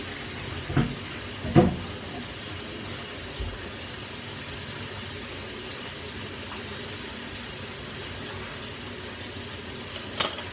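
Steady sizzle of oil frying in a pan on the stove. Sharp knocks cut through it twice about a second in and once more near the end.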